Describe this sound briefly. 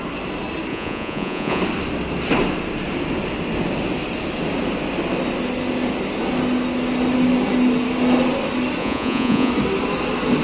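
Berlin U-Bahn train pulling out of the platform and gathering speed past the camera, its traction motors giving a rising whine over the running noise of wheels on rail.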